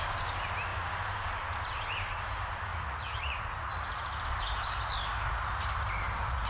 Anija metskond, Paasiku, Harju maakond, Estonia - Forest
A lot of birds.